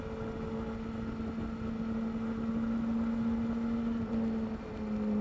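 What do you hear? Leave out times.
Yamaha YZF-R6 (RJ11) inline-four sportbike engine with wind rush.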